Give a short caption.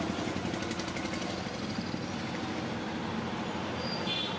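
Busy road traffic running, with several short vehicle horn toots.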